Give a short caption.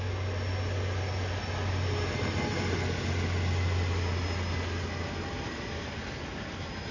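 A freight train hauled by a JR Freight DF200 diesel-electric locomotive passes.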